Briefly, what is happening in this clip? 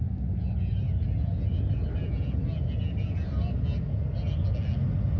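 Custom semi truck's diesel engine rumbling steadily as the truck rolls slowly in.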